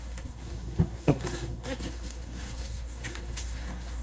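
Handling sounds at an office desk: two sharp knocks about a second in, the second the loudest, among lighter knocks and paper rustling, over a steady low hum.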